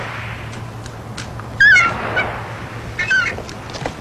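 Two short high-pitched gull calls, each falling at its end: one about two seconds in and a second, fainter one about a second later. A faint steady hiss runs underneath.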